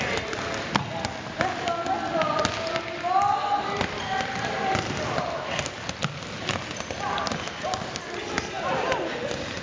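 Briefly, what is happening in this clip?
Many handballs bouncing on a hardwood gym floor and being caught, a dense, irregular patter of thuds.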